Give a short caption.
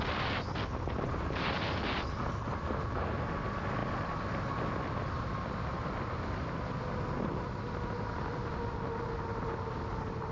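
Wind rushing over the microphone of a fat bike rider rolling along a paved path, with a steady hum from the wide knobby tyres on asphalt that drifts slowly in pitch.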